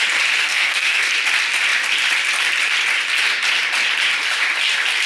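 Audience applauding, the clapping of many hands keeping up at a steady level.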